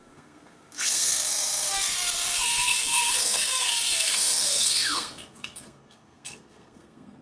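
Cordless angle grinder with a cutting disc slicing through the steel collar of an empty gas cylinder for about four seconds, then winding down with a falling whine. A few light knocks follow.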